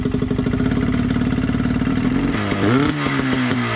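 35 hp two-cylinder two-stroke outboard motor running steadily just after being pull-started. About two and a half seconds in, its speed dips and swings back up before settling. It runs pretty good.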